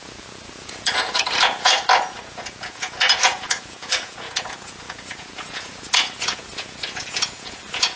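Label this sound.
metal bracket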